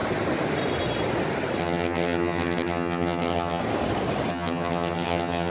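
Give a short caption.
Fast-flowing river rushing over boulders in rapids, a steady rush of white water from a strong current.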